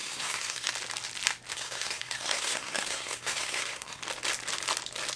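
Packing paper around a boxed vinyl figure crinkling and rustling as it is handled, with many small irregular crackles.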